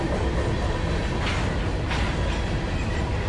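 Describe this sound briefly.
CSX covered hopper cars of a grain train rolling past close by: a steady loud rumble of steel wheels on rail, with repeated clicking as the wheels cross rail joints.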